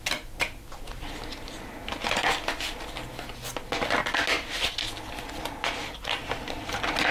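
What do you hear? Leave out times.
A tarot deck being shuffled by hand: soft, irregular card slaps and clicks as packets of cards are slid and dropped from one hand onto the other, a few taps louder than the rest.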